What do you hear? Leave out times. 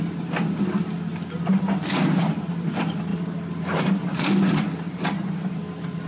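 A John Deere excavator's diesel engine running steadily.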